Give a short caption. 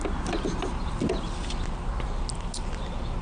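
Grass-catcher bag frame being fitted onto the rear of a walk-behind lawn mower: scattered plastic-and-metal knocks and rattles as the frame and the discharge flap bump into place, four of them sharper than the rest.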